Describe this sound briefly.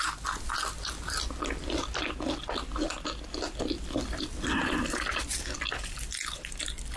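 Close-miked biting and chewing of crispy fried chicken: a continuous, irregular run of crunches.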